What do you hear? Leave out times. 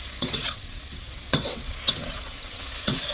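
Water spinach sizzling in a hot metal wok as it is stir-fried, with a metal spatula tossing it and striking the wok in several sharp clinks.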